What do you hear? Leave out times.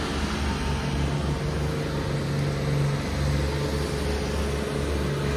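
Diesel tractor engines running under load, hauling a heavily loaded sugarcane trolley that is stuck in the field.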